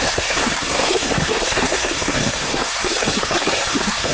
Kolhapur, Motibag Thalim, Kushti
India, Maharashtra, Kolhapur, Kushti, traditional Indian wrestling, In India, wrestling takes place in a clay or dirt pit. The soil is mixed with ghee and other things and is tended to before each practice.
Traditional Indian wrestling isn just a sport - its an ancient subculture where wrestlers live and train together and follow strict rules on everything from what they can eat to what they can do in their spare time. Drinking, smoking and even sex are off limits. The focus is on living a pure life, building strength and honing their wrestling skills.
Wrestlers belong to gyms called akharas, where wrestlers live under strict rules. Wrestlers diets consist of milk, almonds, ghee, eggs and chapattis and each wrestler has a job to do in preparing meals. The sport is on the decline, but there are still many akharas left and some dedicated people who are working to keep this ancient part of Indian culture alive.